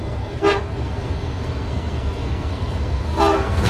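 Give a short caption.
VIA Rail GE P42DC diesel locomotive approaching and sounding its horn.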